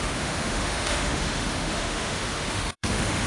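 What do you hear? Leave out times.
A flooded stream rushing past in a steady, even wash of water noise.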